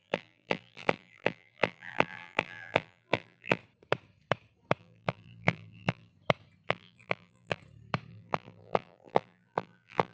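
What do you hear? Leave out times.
Steady rhythmic chopping.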